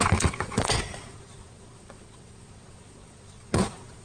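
A wooden stirring stick clicking and scraping against a plastic tub for about a second, then near silence, then a single sharp knock near the end.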